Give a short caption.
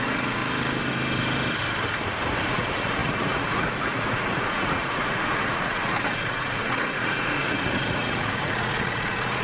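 Motorcycle ride noise from a helmet camera at road speed: wind rushing over the microphone with a steady engine drone.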